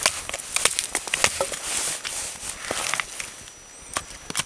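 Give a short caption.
Large Busse fixed-blade knife chopping and splitting small sticks of firewood: dozens of sharp blade-into-wood strikes in uneven bursts, with short pauses between runs of quick blows.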